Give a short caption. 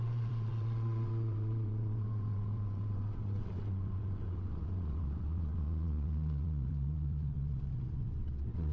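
Turbocharged 1.8-litre four-cylinder engine of a Mk2 Golf GTI with a 76 mm exhaust, heard while driving. The revs sink slowly.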